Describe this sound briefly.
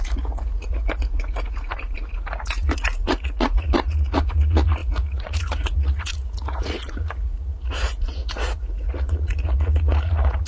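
Close-miked mouth sounds of someone chewing a stuffed roll: a dense, irregular run of wet crackling clicks and soft crunches. A steady low rumble runs underneath.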